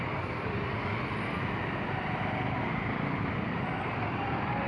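Steady engine noise of slow, congested street traffic, with cars, a bus and motorcycles idling and creeping, and a low engine hum close by.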